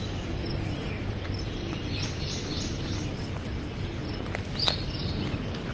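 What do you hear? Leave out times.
Steady outdoor background noise, with clusters of short, high chirping calls coming and going through it.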